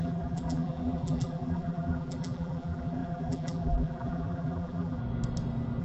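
Left mouse button clicked five times, each click a quick double tick of press and release, spaced unevenly, over a faint steady hum.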